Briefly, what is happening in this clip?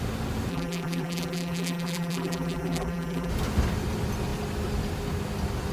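Mercedes-Benz 1620 truck's diesel engine running steadily while driving over a dirt road, heard from inside the cab, with occasional knocks and rattles from the bumps.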